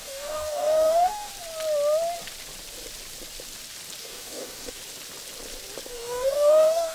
humpback whales, boucan canot, ile de la reunion
enregistré avec un hydrophone DPA lors du tournage SIGNATURE
2 September 2010